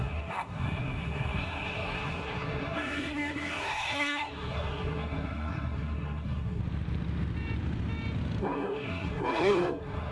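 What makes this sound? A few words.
truck horn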